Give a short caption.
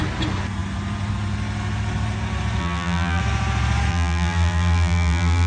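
Engines of a convoy of old military trucks driving past.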